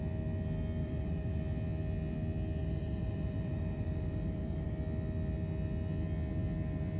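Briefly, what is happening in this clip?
Steady drone of an airliner's jet engines heard inside the passenger cabin during the climb after take-off: a deep hum with a few steady tones above it.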